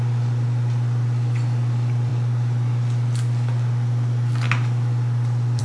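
A steady low hum, with a few faint clicks over it.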